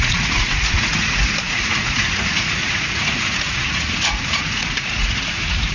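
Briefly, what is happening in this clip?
Hailstorm: large hailstones pelting a flat roof and garden, a dense steady hiss with many sharp little clicks of individual stones striking.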